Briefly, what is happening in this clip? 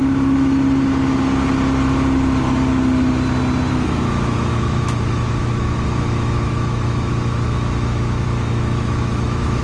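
Just Aircraft Highlander's engine and propeller heard from inside the cabin, running steadily and loudly in flight.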